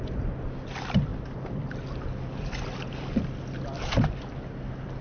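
Water splashing and lapping against a kayak's hull, with a few short knocks, over a steady low hum.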